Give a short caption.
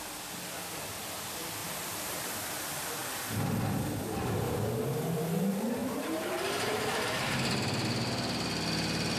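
Industrial carpet-washing machine.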